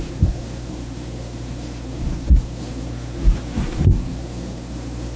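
Steady low electrical hum under a pause in a lecture, broken by about six short, dull low thumps. The loudest thumps come a little before two and a half seconds in and just after three and a half seconds in.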